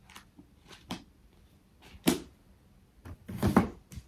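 Books and tarot card boxes being moved about on a shelf: scattered light knocks, a sharp click about two seconds in, and a short burst of rustling and scraping near the end.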